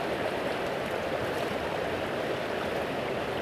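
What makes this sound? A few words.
river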